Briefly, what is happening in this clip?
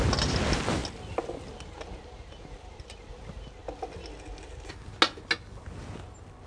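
Handling noises.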